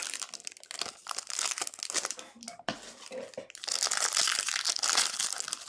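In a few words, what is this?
card pack wrapper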